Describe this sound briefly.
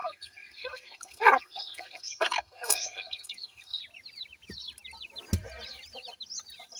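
Grey francolin chicks cheeping in a constant high-pitched chatter, broken by louder short clucking calls from time to time.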